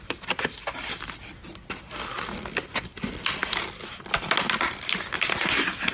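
Plastic blister packaging crackling and crinkling as an extremely dull folding knife blade saws and pries into it. A run of sharp clicks and crackles gets louder about halfway through.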